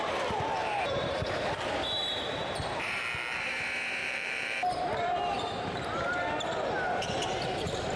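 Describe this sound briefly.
Basketball game sounds in a large gym: a ball being dribbled on the hardwood floor and sneakers squeaking in short bursts, under continuous chatter and calls from players and spectators.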